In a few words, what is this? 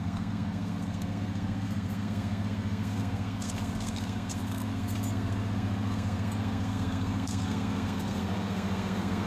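bus engine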